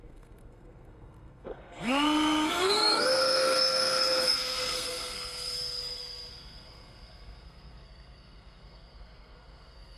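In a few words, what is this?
ducted fan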